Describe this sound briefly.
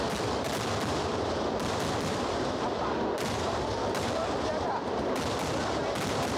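A festival fireworks display at full barrage: firework bangs follow so closely that they run together into one continuous, loud crackling din.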